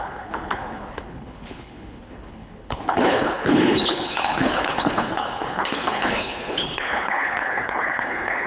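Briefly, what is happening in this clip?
Table tennis ball being hit back and forth across the table, a sharp click at each bat strike and table bounce.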